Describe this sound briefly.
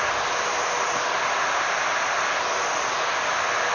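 Steady hiss with a faint, steady tone, as the laser engraver's motorised Z table is driven slowly upward to bring it into focus.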